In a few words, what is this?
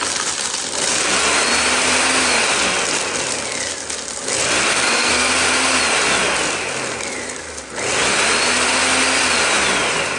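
blender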